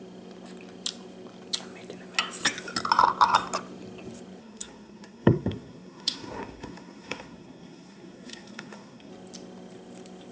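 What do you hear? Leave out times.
Glass clinks and taps as a glass jar of maraschino cherries and a champagne flute are handled.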